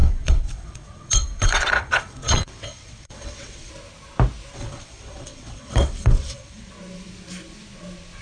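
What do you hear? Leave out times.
Hammer blows on a steel punch, driving a bushing out of the cast-iron crank handle hub of an antique meat grinder.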